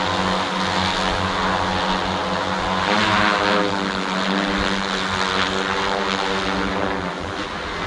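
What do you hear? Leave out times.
DJI Matrice 300 RTK quadcopter's propellers humming overhead.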